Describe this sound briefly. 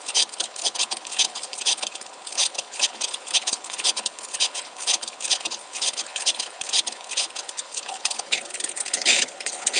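Mini lathe single-point cutting a thread in steel: a fast scratchy ticking of the tool in the cut over the faint hum of the lathe running.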